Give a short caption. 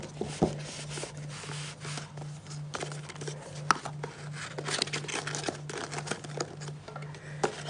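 Paper and sticker sheets rustling and crinkling as hands handle them, with irregular light taps and clicks against the packaging.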